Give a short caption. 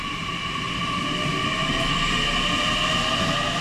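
JR Kyushu electric train pulling out of the station: its motor whine climbs in pitch as it speeds up over the running of the wheels on the rails.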